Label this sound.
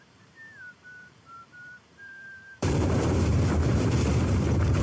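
wind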